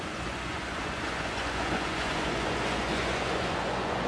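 Land Rover wading through deep muddy water: a steady rush of splashing water from its bow wave, with the engine's low hum underneath, growing a little louder in the second half.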